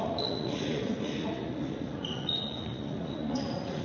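Basketball bouncing on a gym's hardwood floor, with a few short high sneaker squeaks, once about half a second in and twice about two and a half seconds in, and voices echoing in the large hall.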